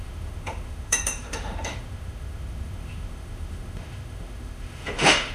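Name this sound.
wrench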